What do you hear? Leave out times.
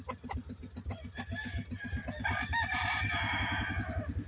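Game roosters crowing.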